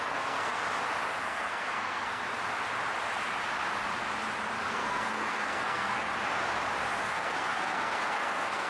101 Freeway, downtown Los Angeles
freeway, traffic, Los Angeles, auto, downtown